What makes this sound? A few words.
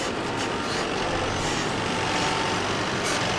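tractor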